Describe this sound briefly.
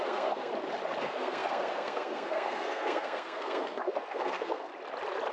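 Steady rush of flowing river water, an even hiss with no break through the whole stretch.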